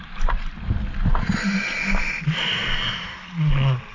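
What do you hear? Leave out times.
Scuba gear being handled on a boat deck: irregular knocks, clicks and rustles.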